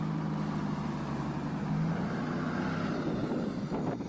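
Toyota Land Cruiser 80 driving slowly past on a gravel track, its engine running steadily with a low hum while the tyres roll over the gravel.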